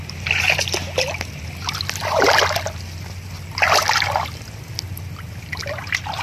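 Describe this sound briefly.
Irregular splashes and sloshing of shallow muddy water as a woven bamboo plunge basket is pushed down into it and a person wades, over a steady low hum.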